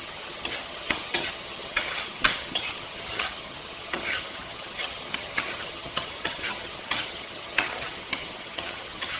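Metal spoon stirring peanuts through a pan of sizzling sauce in a nonstick frying pan. A steady sizzle runs under irregular sharp clicks and scrapes of the spoon against the pan.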